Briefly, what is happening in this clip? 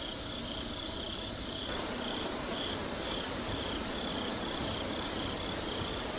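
Insects chirping in the pasture grass.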